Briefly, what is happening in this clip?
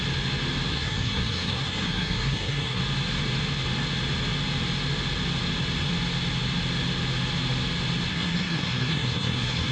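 SportCruiser light aircraft in cruise, its Rotax 912 four-cylinder engine and propeller giving a loud, steady drone.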